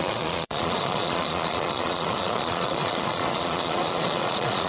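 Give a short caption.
Insects chirping.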